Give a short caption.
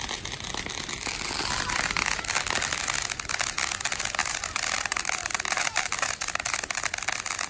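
Ground fountain firework spraying sparks.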